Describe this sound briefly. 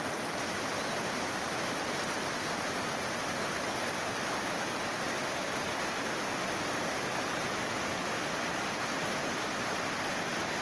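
A river in flood, its muddy water rushing steadily over and around rocks in rapids.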